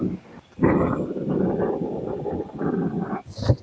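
Handheld gas torch flame running faintly with a rough rushing sound, stopping about three and a half seconds in.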